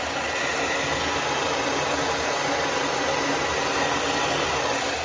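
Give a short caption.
Handheld hair dryer running steadily, blowing hot air into hair wound on a round brush.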